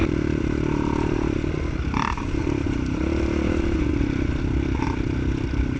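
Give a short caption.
Dirt bike engine running hard on a dirt trail, its pitch rising and falling with the throttle, with some clatter and scraping from the bike over the rough ground.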